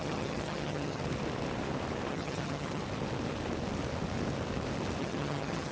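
Ultralight aircraft's engine and propeller running steadily in cruise flight, heard from on board, with a heavy rush of wind noise over the microphone.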